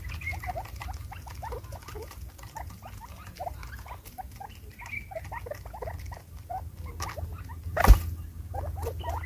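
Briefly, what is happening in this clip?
Natal spurfowl pecking seed off a wooden log: a faint, steady patter of quick taps.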